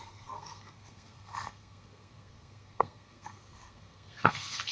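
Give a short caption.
Glossy photobook pages being turned and handled.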